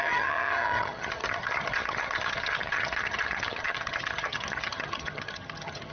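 A loud, drawn-out shout for about the first second, then a small audience applauding, the clapping thinning and fading out by near the end.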